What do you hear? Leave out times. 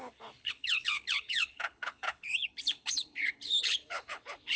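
Young male Javan myna singing a long, busy run of squawks, whistled notes and rapid clicking chatter.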